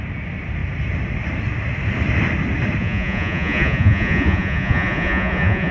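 Boeing 737 jet engines at takeoff thrust as the airliner rolls past and lifts off: a deep, steady roar that grows louder, with a high fan whine coming in about halfway through.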